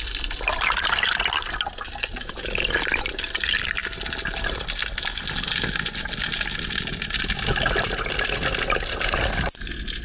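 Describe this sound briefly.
Underwater sound from a diver's camera: water rushing and bubbling around the housing.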